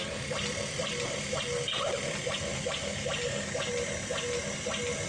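Battery-powered toy robot's small electric motor and gears whirring steadily, with a regular ticking about three times a second.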